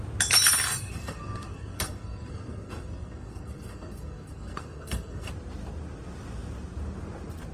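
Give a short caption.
Sheet-metal panels and parts of a commercial laundry dryer being handled: scattered clanks and knocks, a few sharp ones including a close pair, over a steady low hum.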